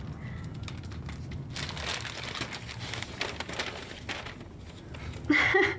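Soft rustling and small knocks of a wooden picture frame being handled, over a low steady room hum. Near the end comes a brief burst of a person's voice.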